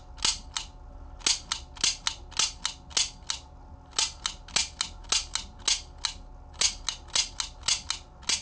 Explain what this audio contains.
Sound effects > Objects / House appliances
MECHClik-Blue Snowball Microphone, CU Cap Gun or Generic Nicholas Judy TDC
Cap gun clicks. Also useful for a generic 'click' sound.
click, foley, Blue-brand, generic, Blue-Snowball, gun, cap